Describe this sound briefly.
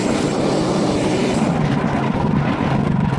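Wood-Mizer LX55 portable bandsaw mill running steadily while its band blade cuts lengthwise through a log, with a high hiss that comes and goes several times.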